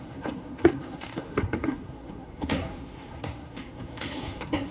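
Irregular light knocks and clunks against a metal oil drum as an actor climbs into it, with scuffing steps on the stage boards.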